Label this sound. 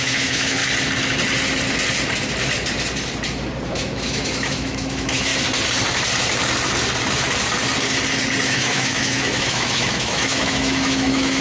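shopping cart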